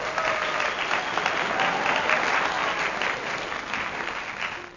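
A crowd applauding, a steady dense clapping that tapers off near the end.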